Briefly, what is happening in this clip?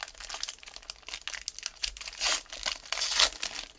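Silver foil trading-card pack (Panini Impeccable) being torn open and crinkled by hand.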